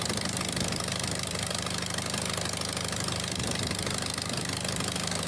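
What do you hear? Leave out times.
Antique biplane's in-line piston engine running steadily on the ground, with the propeller spinning.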